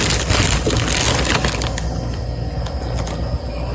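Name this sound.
plastic bag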